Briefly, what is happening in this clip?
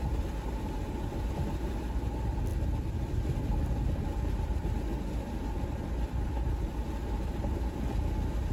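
Steady low road-and-engine drone heard inside the cabin of a 2021 Porsche Macan S cruising at highway speed.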